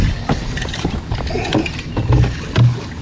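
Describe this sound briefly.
Irregular thumps and knocks of someone moving about on a bass boat's carpeted deck and handling fishing rods, with some rustling close to the microphone.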